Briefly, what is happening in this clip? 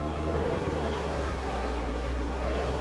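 Steady outdoor background noise: a low rumble with a rushing hiss over it.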